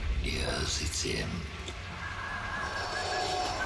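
A quiet stretch of movie-trailer soundtrack: a breathy, whispered voice in the first couple of seconds, then a held high tone, over a steady low hum.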